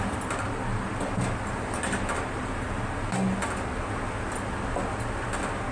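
A plastic spoon stirring curdling milk in a stainless steel pot, with faint taps and scrapes of the spoon against the pot and one sharper knock about three seconds in. The milk is splitting into curds after lime juice was added, a stage in making paneer.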